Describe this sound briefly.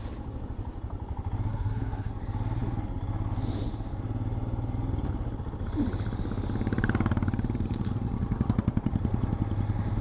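Motorcycle engine running steadily while the bike is ridden along a rough road, heard from the rider's seat.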